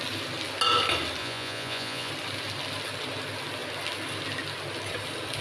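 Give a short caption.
Sprouted moong cooking in a steel kadai: a steady sizzle.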